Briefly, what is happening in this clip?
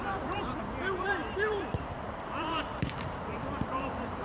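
Footballers shouting short calls to each other across the pitch.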